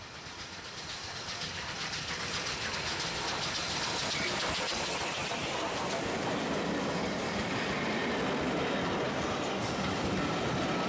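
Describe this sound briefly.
Steam-hauled passenger train running on the rails: first heard from aboard the moving coaches, wheels clattering over the track.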